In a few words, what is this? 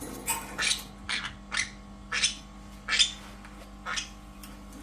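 parrot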